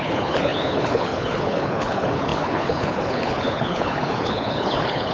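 Footsteps on a gravel path at a walking pace, roughly two steps a second, over the steady noise of a fast-flowing river in flood, with birds chirping.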